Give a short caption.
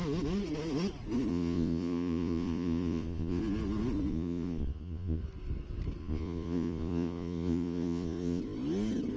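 Enduro dirt bike engine revving up and down with the throttle while riding over rough ground.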